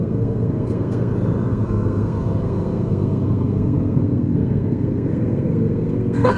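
Motorcycle engines running steadily during a group ride, heard from an onboard microphone along with a dense low rumble of wind and road. Faint pitch glides come from engines changing speed.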